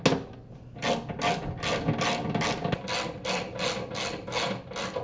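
Socket ratchet tightening the mounting screws on a furnace blower motor's support arms. Two single clicks come first, then from about a second and a half in a steady run of about a dozen ratcheting strokes at roughly three a second.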